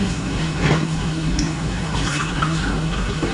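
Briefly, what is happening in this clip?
Milk poured from a carton into a plastic measuring jug, faint, with a few small clicks and taps as the carton is handled. A steady low hum runs underneath.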